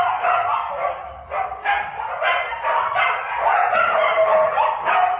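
Husky vocalizing in drawn-out whines and howls, with a short break about a second in.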